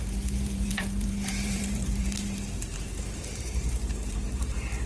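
Pork and chicken sizzling on the grate of a charcoal kettle grill, with scattered sharp clicks. A low steady hum stops about halfway through.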